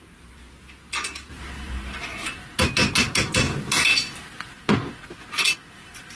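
Small metal parts being handled at a steel bench vise: a quick run of sharp clicks and clinks about two and a half seconds in, then a few single taps.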